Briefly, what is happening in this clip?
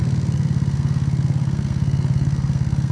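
Scooter engine of a Dongfang DF50SST, an 88cc big-bore kit breathing through a GY6 150cc carburetor, idling steadily with an even, rapid pulse.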